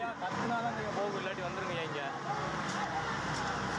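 Several people shouting and calling over one another, with a vehicle engine running underneath.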